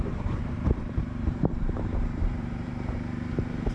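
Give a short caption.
A steady low mechanical hum.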